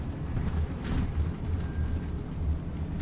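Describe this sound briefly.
Scania OmniLink CL94UB city bus driving.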